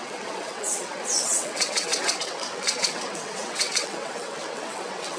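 Several short bursts of rapid clicks from a camera shutter firing in continuous mode, over a steady low murmur. A bird gives two brief high chirps a little over half a second in.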